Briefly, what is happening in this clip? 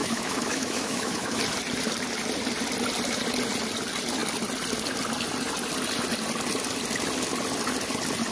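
Shallow water trickling and flowing steadily, an even rushing hiss with no distinct splashes.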